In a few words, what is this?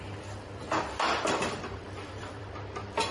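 monitor handling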